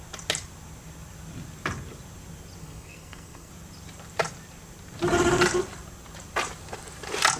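A 9.9 horsepower outboard motor being pull-started: a few sharp knocks from handling the motor, then two pulls of the recoil starter cord, each a short whirring crank of about half a second that does not catch, the second near the end.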